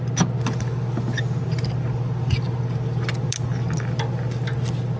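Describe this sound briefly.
Scattered metallic clicks and clinks of a ratchet, extension and spark plug socket as a spark plug is turned in its well.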